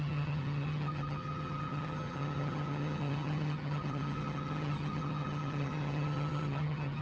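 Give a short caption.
Audi S2-R race car's turbocharged five-cylinder engine under load.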